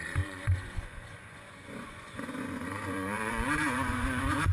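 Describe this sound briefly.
Yamaha YZ125 125cc two-stroke single-cylinder engine being ridden hard on a motocross track, its pitch climbing and falling again and again as the rider opens and closes the throttle, with a heavy uneven low rumble and knocks underneath.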